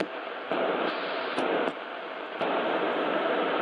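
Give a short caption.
Sony ICF-6800W shortwave receiver hissing with static from its speaker while being tuned.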